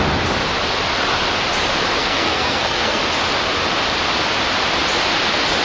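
Steady rush of a flooded river running high and fast, an even hiss of moving water.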